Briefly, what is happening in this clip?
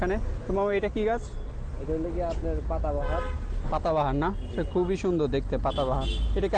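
People talking over a steady low rumble of road traffic.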